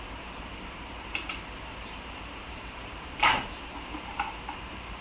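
Steel transmission parts of a Honda K-series gearbox's third-fourth synchro assembly clinking as they are handled: a couple of light clicks, then one loud clank with a short metallic ring about three and a half seconds in, and a few lighter ticks after it. The synchro sleeve is binding on its hub and won't slide off.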